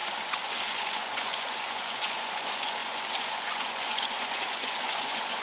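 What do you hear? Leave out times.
Steady rush of running water in a stream, with scattered faint ticks.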